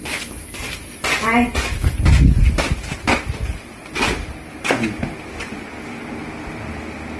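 Footsteps walking across a concrete and tiled floor: a run of short, sharp steps at about two a second. There is a heavier low thud about two and a half seconds in, and a few brief murmured vocal sounds.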